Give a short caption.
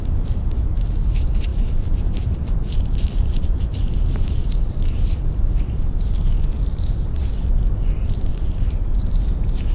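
Hands rubbing and scratching close to the microphone: a dense, steady crackle of small scratches and skin sounds.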